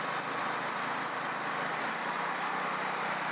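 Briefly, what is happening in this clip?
Portable generator's small gasoline engine running steadily, fed on gasoline vapor drawn through its carburetor.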